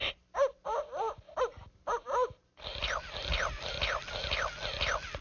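Plush toy puppy making recorded dog sounds: a short buzzy rattle, a few short yips, then a quick run of falling whines, about two a second.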